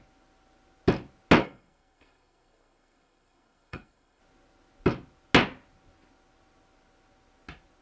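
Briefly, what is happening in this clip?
Hammer driving nails through a beaver hide into a wooden boarding board. Each nail gets a light tap to set it.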